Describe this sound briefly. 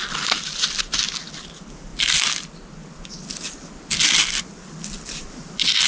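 Fingertips pinching and pressing a little heap of crushed dried marri gum sap on weathered wood.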